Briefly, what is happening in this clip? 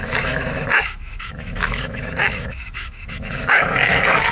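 A pit bull and an English bulldog growling in play as they tug against each other over a stick, a rough growl that comes and goes with short pauses.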